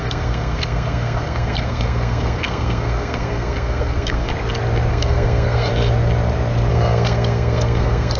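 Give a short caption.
A person chewing food close to the microphone.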